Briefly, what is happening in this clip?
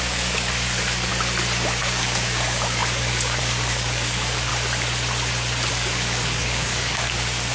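Water pouring from a pipe outlet into a koi tank, a steady splashing rush, with a steady low hum underneath.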